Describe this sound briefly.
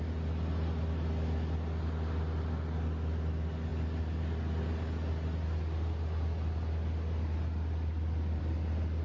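Light training plane's engine and propeller droning steadily, heard from inside the cabin in flight.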